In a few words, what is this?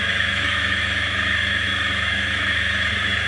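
electric motor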